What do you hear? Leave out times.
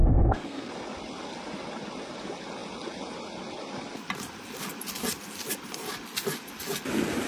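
Heavy cast-iron camp oven lid handled with leather gloves, giving a few sharp metal clanks and knocks over a steady background hiss.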